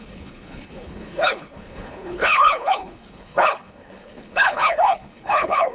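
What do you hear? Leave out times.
Dog barking.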